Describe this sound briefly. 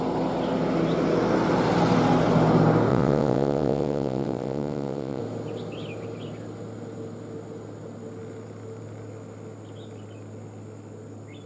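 A motor engine passing by.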